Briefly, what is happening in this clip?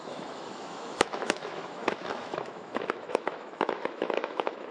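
Aerial fireworks display: a continuous crackle of bursting shells with frequent sharp bangs, often several in quick succession.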